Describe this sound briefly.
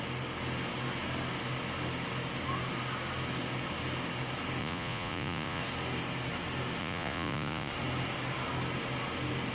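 Spray booth ventilation fan humming steadily.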